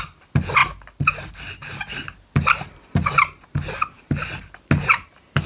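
Wooden rolling pin pushed back and forth over a slab of clay on a tabletop: a short rolling stroke repeated about ten times, a little under twice a second.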